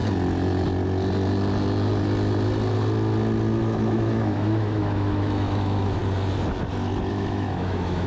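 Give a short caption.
Taotao ATV's small engine running under way, its pitch rising and falling as the throttle is worked.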